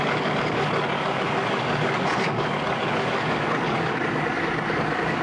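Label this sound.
engine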